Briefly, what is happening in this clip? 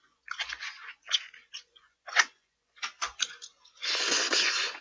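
A person eating from plastic takeaway containers: chewing and wet mouth sounds picked up close by a condenser microphone.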